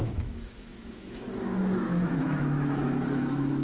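Two sharp knocks, then a vintage racing car's engine running from about one and a half seconds in, its pitch dropping a little, heard from a film soundtrack played over room speakers.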